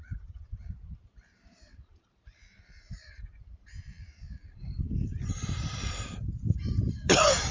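Gulls calling: a series of short, harsh calls spaced about half a second to a second apart, over a low wind rumble on the microphone. In the second half the rumble and rustle grow louder, and a loud sharp sound comes a little before the end.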